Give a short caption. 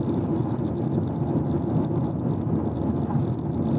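Steady road and engine noise of a car driving at speed, with a faint high whine.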